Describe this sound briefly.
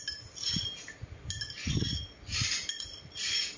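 Metal spoon clinking against ceramic bowls while a dipping sauce is spooned and stirred.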